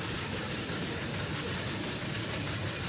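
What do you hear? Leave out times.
Freight train tank cars rolling past close by: a steady loud rush of steel wheels on the rails.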